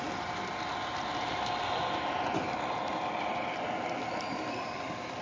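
Model steam locomotive and passenger cars rolling past on the track: a steady mechanical running hum with faint clicks, swelling to its loudest as the train goes by about one and a half to two and a half seconds in.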